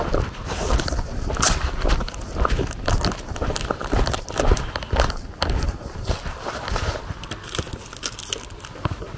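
Footsteps of a person walking, a run of short irregular scuffs and crunches, with one sharp click about one and a half seconds in.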